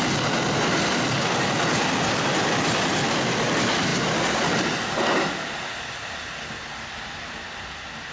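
Electric commuter train passing close by at speed, wheels running on the rails. The sound drops sharply about five and a half seconds in as the last car passes, then fades away as the train recedes.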